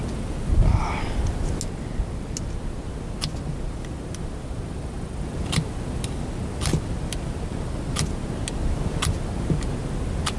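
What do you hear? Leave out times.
Ferro rod struck with a steel edge over moss tinder: sharp metal-on-metal scrapes, about a dozen at irregular intervals.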